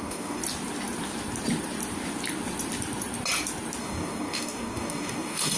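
Hand-eating sounds: fingers mixing rice on a steel plate and picking up cooked greens, heard as scattered soft clicks over a steady low hum. A single sharper click about three and a half seconds in is the loudest.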